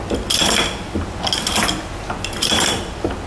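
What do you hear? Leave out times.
Hand-cranked wooden automaton running.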